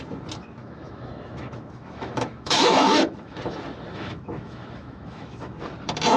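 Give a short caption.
Handling noise from work under a car: scattered clicks, rubbing and scraping as a power wire is pulled and fastened along the underside of the floor pan.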